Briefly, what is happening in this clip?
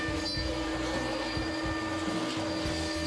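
6090 CNC router's spindle running with a steady whine while the bit carves wood, a rasping cutting noise beneath it.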